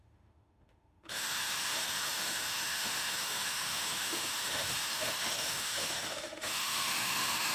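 Electric hand mixer switched on about a second in and running steadily, its twin beaters whisking eggs and sugar in a plastic bowl to froth them. It dips briefly near the end, then runs on.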